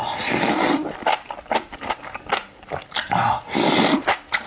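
A person slurping a mouthful of enoki mushrooms coated in sesame sauce and chewing with wet clicks and smacks. There are two long slurps, one about half a second in and another near four seconds.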